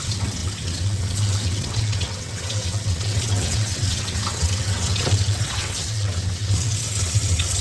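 Kitchen tap running in a steady stream onto Malabar spinach leaves in a bamboo basket held over a steel sink, the water splashing through the leaves as they are washed.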